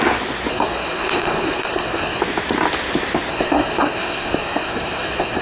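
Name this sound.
clicks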